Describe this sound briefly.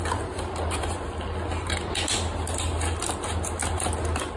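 Clear plastic shrink-wrap on a toy doctor-set case being cut with scissors and pulled open.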